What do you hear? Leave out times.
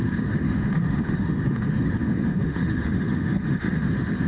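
Adventure motorcycle's engine running steadily under way.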